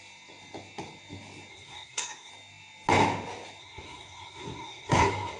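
Hand-kneaded wheat dough worked in a stainless-steel saucepan: a few soft knocks, then twice a loud sharp strike with a short metallic ring as the dough ball is lifted out and thrown back down into the steel pan.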